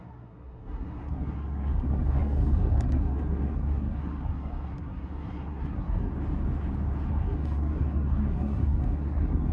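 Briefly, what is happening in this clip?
Mercedes-AMG EQE 53 electric sedan driving.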